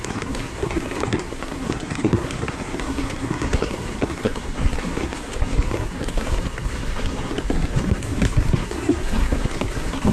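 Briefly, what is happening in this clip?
Light rain drizzling, a steady dense patter of many small drops.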